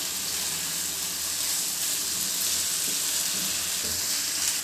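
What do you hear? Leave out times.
Cauliflower florets in spiced masala sizzling in a non-stick frying pan as they are stirred with a wooden spatula.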